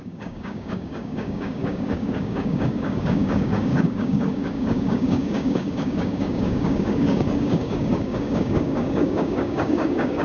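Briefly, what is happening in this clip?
Steam-hauled passenger train running along the line, heard from an open carriage window.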